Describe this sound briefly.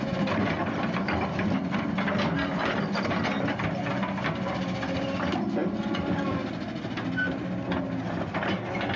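Kobelco hydraulic excavator's diesel engine running steadily under load, with a tone that rises and falls as the arm and bucket work. Stones knock and scrape against the toothed bucket as it digs into rocky soil.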